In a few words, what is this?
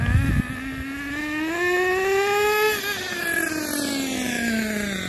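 nitro RC engine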